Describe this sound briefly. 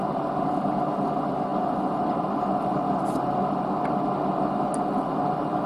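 Warco GH1322 lathe running steadily with a Burnerd collet chuck on the spindle: an even motor and gear hum with a steady whine.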